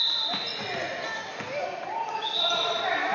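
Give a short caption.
Basketballs bouncing on a hardwood gym floor under continuous talking and shouting from players and spectators, echoing in a large hall.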